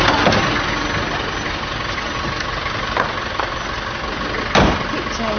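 London black cab's engine running as the taxi pulls up to the kerb, with a few light clicks and a sharper knock about four and a half seconds in.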